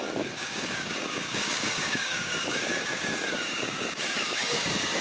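Electric drill running under load, a twist bit boring through a hole in a stainless deck fitting into the wooden core of a boat's deck. The motor whine wavers up and down in pitch as the bit bites.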